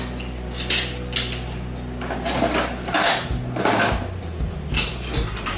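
Old hard-drive circuit boards clattering as they are dropped and stacked by hand into a plastic tub: a run of sharp knocks, the loudest a little past two and a half seconds in.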